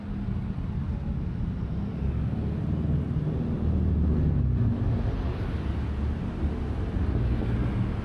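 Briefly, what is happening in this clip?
City street traffic.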